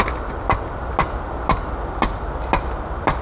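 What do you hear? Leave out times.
Hatchet chopping into a split log held upright.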